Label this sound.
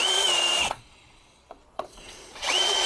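power drill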